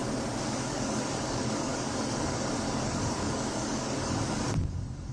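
Loud, steady hiss of heavy thunderstorm rain. About four and a half seconds in, a sharp knock cuts it, after which the hiss drops suddenly and is much quieter.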